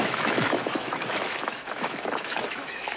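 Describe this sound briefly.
A loaded ore cart running away down a mine rail track.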